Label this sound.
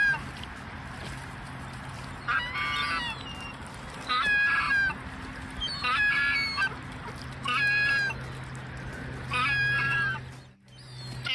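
gull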